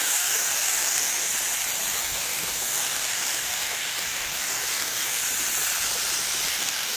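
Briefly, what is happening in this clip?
Electric hedge trimmer running steadily as it clips a pine's foliage.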